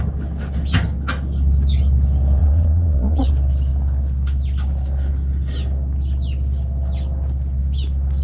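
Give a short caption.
Backyard chickens dust bathing: a White Leghorn rooster and hens scratching and flicking dry dirt.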